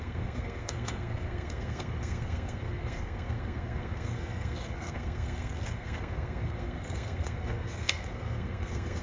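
Fabric scissors snipping, trimming the excess fabric and zipper tape from a zippered bag panel: a scattering of short cuts, with one sharper snip about seven and a half seconds in.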